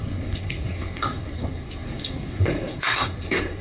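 Fingers picking at fish on a stainless-steel plate, with small clicks and then two sharp clinks against the metal about three seconds in, half a second apart.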